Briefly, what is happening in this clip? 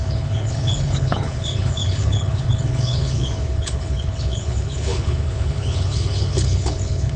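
A steady low hum with a constant tone above it runs throughout, under scattered sharp metallic clinks of a wrench on the bolts of a Vespa's clutch cover.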